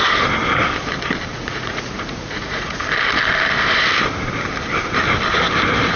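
Rain-jacket fabric rustling and scraping close to the microphone, in three short bursts.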